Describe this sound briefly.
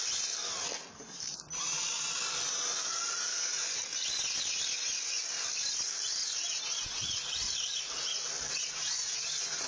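Radio-controlled TA01 drift car's electric motor and gear drive whining at high pitch, the whine gliding up and down as the throttle is worked, over the hiss of the small tyres sliding on rough tarmac.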